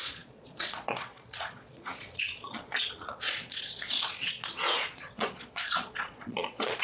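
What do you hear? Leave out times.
Close-miked wet chewing and lip-smacking of spicy braised pig's trotters (bul jokbal), a dense, uneven run of sticky clicks and smacks.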